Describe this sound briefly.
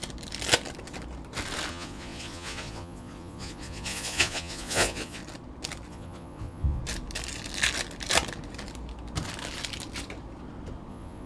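Foil trading-card pack wrappers being torn open and crinkled by hand, in about five short bursts of crinkling with sharp tearing crackles.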